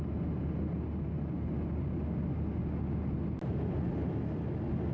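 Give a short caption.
Steady jet engine and airflow roar inside the cabin of a Boeing 737-800 with CFM56 turbofans.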